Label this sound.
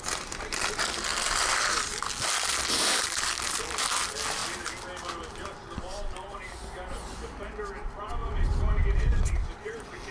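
card pack wrapper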